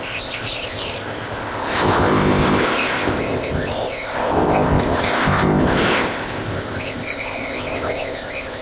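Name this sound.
ocean surf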